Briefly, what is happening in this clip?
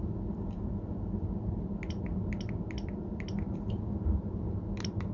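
Keys on a Gigaset cordless phone handset being pressed as the system PIN 0000 is entered: a quick run of small clicks.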